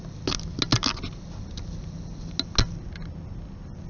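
Handling noise on a desk: a few sharp clicks and knocks, clustered about a second in and again near three seconds, over a low steady hum.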